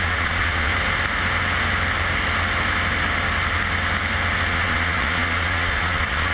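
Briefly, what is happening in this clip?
Light aircraft's piston engine and propeller running steadily in cruise, a constant low drone mixed with loud rushing airflow over the externally mounted camera.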